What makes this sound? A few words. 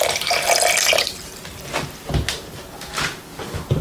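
water pouring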